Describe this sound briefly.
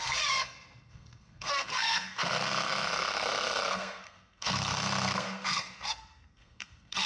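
Cordless impact driver driving wood screws through a board into wooden blocks.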